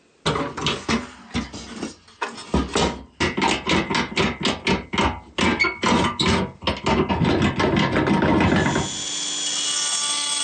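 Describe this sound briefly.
Sheet-metal toy truck parts being handled and pried apart: scattered metal clicks, taps and scrapes.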